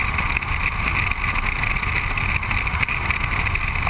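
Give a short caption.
Steady wind rush and road noise from a car driving at a constant speed, heard through a microphone mounted outside the body beside a front wheel, with tyre and engine rumble underneath. It holds an even level with no gear changes or revving.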